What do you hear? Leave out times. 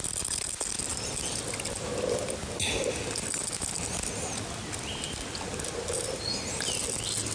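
Fishing tackle being handled in a small boat while a crab is taken off a lure with a lip grip: scattered clicks and rustles of rod, reel and grip.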